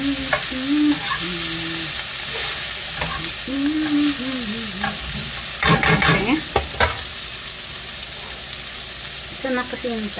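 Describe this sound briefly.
Broccoli, cauliflower and carrots sizzling as they stir-fry in a pan, with a metal ladle scraping and clinking against the pan.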